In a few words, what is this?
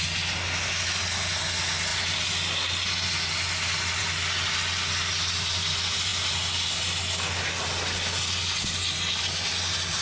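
water spray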